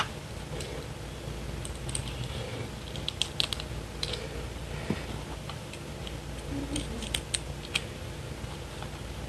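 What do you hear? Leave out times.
Handling of small plastic action-figure parts and a clear plastic blister tray.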